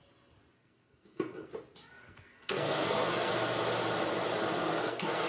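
Electric mixer grinder switched on about two and a half seconds in: its motor starts suddenly and runs loud and steady, grinding green chillies, curry leaves, garlic and ginger in a small steel jar. A knock and a brief clatter come just before it starts.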